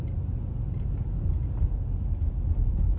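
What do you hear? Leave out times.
Steady low rumble of a car driving on a city street, heard from inside the cabin.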